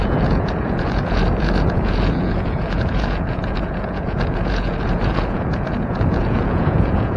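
Wind rushing over the microphone of a bicycle in motion, a steady low buffeting, with faint small clicks and rattles throughout.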